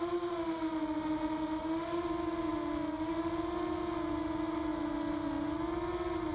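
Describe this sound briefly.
Walkera F210 racing quadcopter's motors and propellers whining in flight: one steady pitched hum that wavers gently up and down in pitch.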